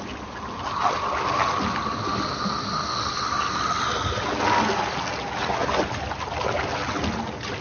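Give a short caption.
Sea water splashing and sloshing around a boat.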